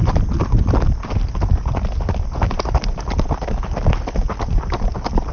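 Arabian horse's hooves striking a gravel trail, a quick, continuous run of irregular clops under a rider.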